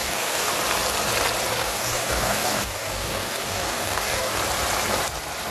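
Pork ribs and vegetables sizzling in a pan of soy-based braising sauce: a steady crackling hiss that cuts off suddenly near the end.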